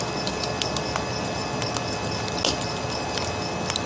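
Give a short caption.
Wood fire crackling: burning logs and embers give off irregular sharp snaps and pops over a low steady hiss.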